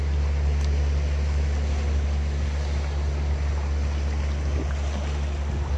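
Low, steady drone of a passing boat's engine, with waves washing against the breakwater rocks.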